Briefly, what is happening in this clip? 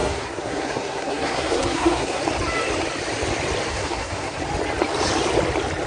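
Small Adriatic Sea waves washing onto a sandy shore.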